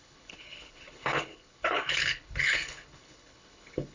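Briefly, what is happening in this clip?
Solid-core hookup wire being handled and cut to length with side cutters.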